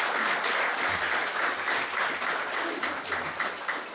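Audience applauding, thinning near the end into scattered separate claps.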